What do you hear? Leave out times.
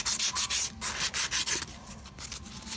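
Emery cloth strip drawn back and forth around the steel pump piston pin of a hydraulic floor jack, clamped in a vise.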